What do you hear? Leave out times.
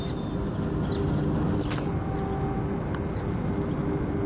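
Animal calls over a steady low drone, with short high chirps scattered through.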